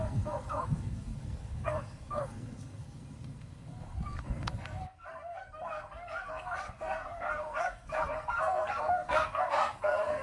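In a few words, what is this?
beagles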